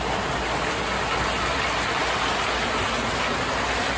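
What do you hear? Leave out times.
Several post-war American Flyer S-gauge toy trains running at once.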